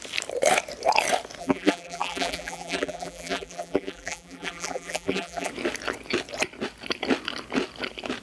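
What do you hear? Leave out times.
Close-miked mouth sounds of a person biting and chewing crispy fried chicken nuggets and fries: continuous, irregular crunching with no talking.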